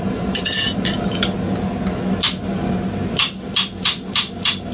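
Hammer blows on a steel drift, driving it into a red-hot section of heavy pipe to stretch it open. A couple of scattered strikes, then a run of about six quick blows, roughly three a second, in the second half, each with a short metallic ring.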